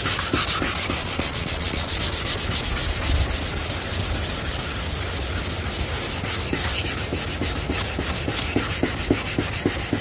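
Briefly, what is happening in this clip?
Sandpaper scrubbing steadily over a 2006 Honda CR-V's headlight lens, taking off the old, soft clear coat.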